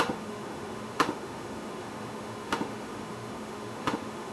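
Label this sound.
laptop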